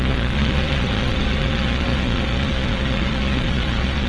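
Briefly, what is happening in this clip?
Kioti CK4010hst tractor's diesel engine running steadily under load at PTO speed, driving a 12-foot Titan 1912 flexwing rotary cutter through thick grass. A steady drone with a constant whine over it.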